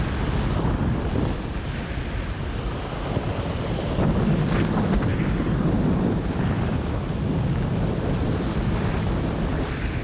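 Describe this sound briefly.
Wind buffeting the microphone of a camera on a slalom waterskier, over the rush of water spray off the ski as it cuts back and forth across a tow boat's wake.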